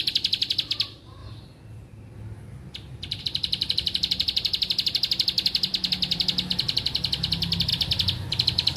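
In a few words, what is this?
prinia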